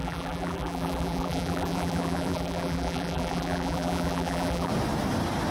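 Steady rush of sea surf with wind buffeting the microphone.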